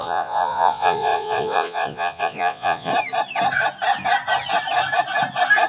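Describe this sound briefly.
Ayam ketawa (Indonesian 'laughing chicken') rooster crowing.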